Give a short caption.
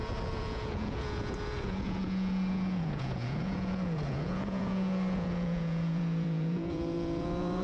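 Triumph 675's inline three-cylinder engine being ridden hard on track. The revs climb and drop through the gears.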